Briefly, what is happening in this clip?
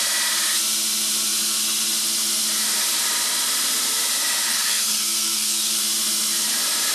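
Belt grinder running while a hardened steel knife blade is ground against the belt.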